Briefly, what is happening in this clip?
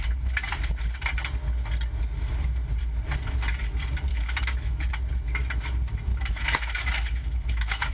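Inside the cabin of an Opel Corsa B rally car at speed: the engine running under a heavy low rumble.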